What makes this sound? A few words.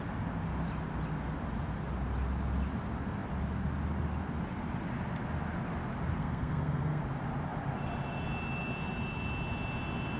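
vehicle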